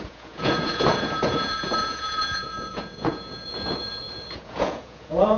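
Wall-mounted telephone ringing with a steady, multi-tone bell for about four seconds, stopping abruptly, with a few knocks of footsteps on stairs. Near the end comes a brief voice.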